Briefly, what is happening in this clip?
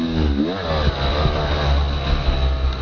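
Yamaha YZ250X two-stroke single-cylinder dirt bike engine revving up and falling back over and over as it is ridden, with scattered knocks and clatter.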